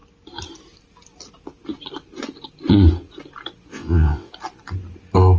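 A person chewing fried catfish with wet lip smacking and small clicks, the sound of eating at the mic. Several short closed-mouth hums come about halfway through and again near the end.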